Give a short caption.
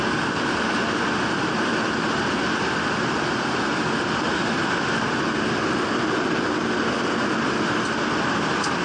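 Daejeon Metro Line 1 subway train running through a tunnel: a steady rumble of wheels on rail.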